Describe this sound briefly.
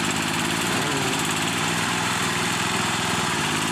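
Small engine of a Cranvel Little Digger tow-behind backhoe running steadily while its hydraulic boom digs into soil.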